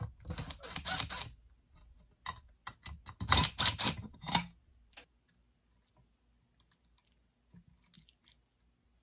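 Cordless driver running in two short bursts, about a second or so each with the second louder, backing the screws out of a steel junction-box cover, with a clattering of rapid clicks. Then only a few faint clicks as the cover is handled.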